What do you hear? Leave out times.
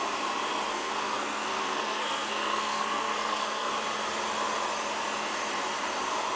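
ILIFE LL-306 (X500) robot vacuum cleaner running on a tile floor.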